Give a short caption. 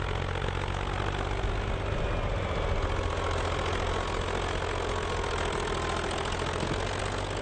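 Small vintage diesel tractor engine running steadily under load while pulling a mounted plough through the soil, its low beat holding an even pitch with only slight shifts.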